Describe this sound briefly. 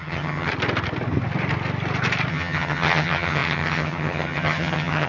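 Motorcycle engine running at low speed as the bike rides over a woven bamboo bridge deck.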